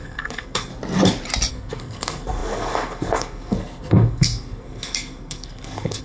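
A sealed cardboard box of trading cards being opened by hand: cardboard scraping, rubbing and sliding with scattered small clicks as the seal is cut and the box pulled apart. One sharp knock a little over three and a half seconds in.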